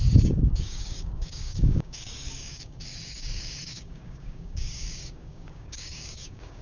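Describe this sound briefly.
Aerosol spray paint cans hissing in repeated bursts of varying length with short gaps between, the tone of some bursts wavering, mixed with a few dull low thumps.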